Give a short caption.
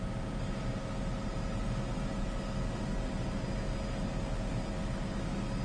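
Helicopter in flight heard from inside the cabin: a loud, steady drone of engine and rotor with a constant low hum and a fainter high whine.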